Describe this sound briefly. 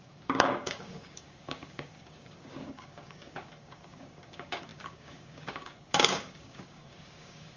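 Irregular plastic clicks, rattles and knocks of hands pressing a power cord into a plastic cable floor ramp and shifting the ramp on a table.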